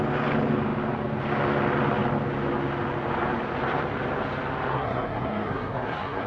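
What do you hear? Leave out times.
Jet engines of a Boeing 787 running at low, taxi-level thrust: a steady rushing hum with low droning tones.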